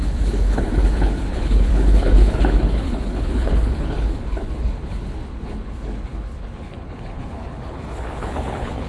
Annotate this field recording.
On a busy junction, with two nicely out of sync ticker signals to help the visually impaired know when to cross, one on the left one on the right. cars and trams passing. Soundman binaural mics / Tascam DR40.